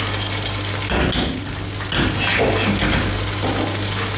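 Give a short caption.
Sesame seeds toasting dry in a nonstick skillet, rustling and sliding across the pan as it is shaken and stirred with a wooden spatula.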